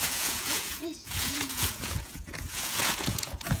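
Thin plastic shopping bags crinkling and rustling as a hand rummages through them, with irregular crackles.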